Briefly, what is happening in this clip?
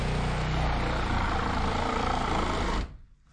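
A power tool's electric motor running loudly and steadily.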